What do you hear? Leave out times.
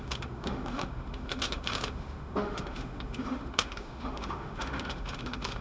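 Plastic ready-rice pouch crinkling and being torn open, a scatter of small crackly rustles and clicks.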